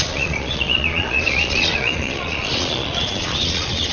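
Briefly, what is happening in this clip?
Small birds chirping and twittering repeatedly over faint, steady background noise.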